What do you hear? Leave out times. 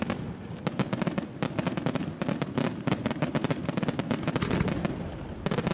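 Aerial fireworks display: a dense, continuous run of rapid shell bursts and crackling bangs.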